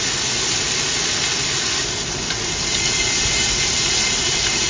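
Beef slices sizzling steadily on a hot black griddle pan.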